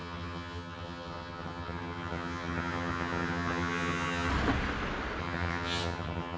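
Road vehicle passing on the street, its engine and tyre noise swelling to a peak about three and a half to four and a half seconds in and then fading, over a steady outdoor rumble.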